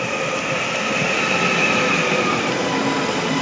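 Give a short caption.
Northern Class 331 electric multiple unit pulling into the platform and slowing, growing steadily louder, with a high whine of several tones that slowly falls in pitch.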